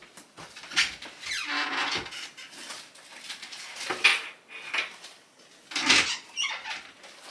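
Handling noises as a bag is fetched: a squeak and a series of short rustles and knocks about a second apart, the loudest a little after the middle.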